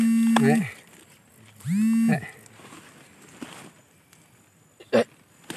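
A man's voice holding two long, flat-pitched syllables, one at the start and one about two seconds in, then a single short knock a little after five seconds.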